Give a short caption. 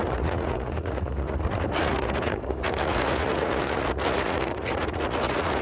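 Road and wind noise from a moving vehicle: a low rumble with wind buffeting the microphone.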